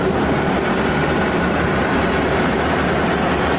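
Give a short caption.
Diesel locomotives, led by Victorian Railways T-class T342, hauling a train across a steel truss bridge: a steady engine drone with a dense layer of running noise.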